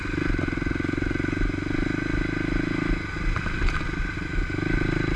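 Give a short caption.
Kawasaki KLX250's single-cylinder four-stroke engine running under load while riding.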